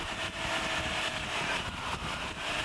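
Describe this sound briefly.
Lancia Stratos HF's Ferrari Dino 2.4-litre V6 driven hard, its revs repeatedly climbing under acceleration and falling away on lift-off and gear changes.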